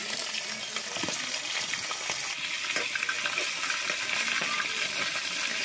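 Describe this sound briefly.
Pieces of rohu fish sizzling as they fry in hot oil in a steel kadai.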